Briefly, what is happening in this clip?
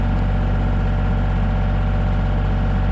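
Kioti 3510 compact tractor's diesel engine running steadily, driving the hydraulic pump of a three-point-hitch log splitter.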